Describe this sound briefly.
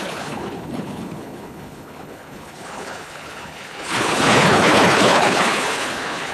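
Small waves washing in over sand in the shallows.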